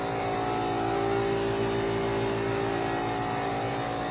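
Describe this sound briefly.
A small 21-gallon air compressor running with a steady motor drone, under the hiss of air from a SprayIT R500 LVLP gravity-feed spray gun spraying paint.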